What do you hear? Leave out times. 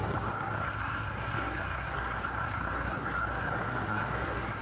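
John Deere 310SG backhoe's four-cylinder diesel engine idling steadily, with a steady whine above the engine note.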